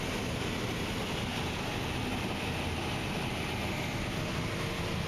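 Claas Lexion 595 combine running steadily under harvest load, heard from inside its cab. A few steady humming tones come in near the end.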